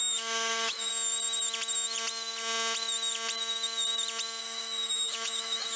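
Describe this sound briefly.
Delta belt sander running steadily as a metal quoin key is held against the belt.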